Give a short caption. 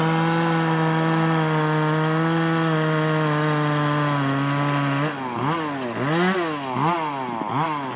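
Two-stroke petrol chainsaw carving into wood.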